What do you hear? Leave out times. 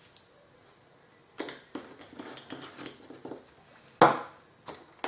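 Plastic model-kit parts and tools being handled on a work surface: one sharp click.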